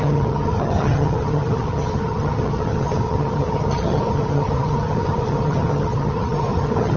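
Steady mechanical hum with a constant two-note drone, with occasional short clinks of forks and spoons against cast-iron sizzling steak plates.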